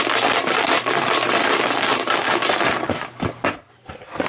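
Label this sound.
paper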